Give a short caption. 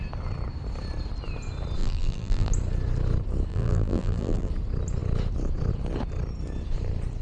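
Domestic cat purring, a low, uneven rumble.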